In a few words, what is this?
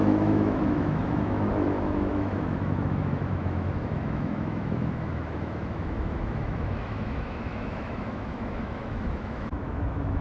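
vehicle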